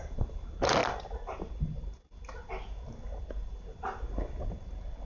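A dog gives a single short, loud bark about half a second in, with faint rustling and small clicks around it.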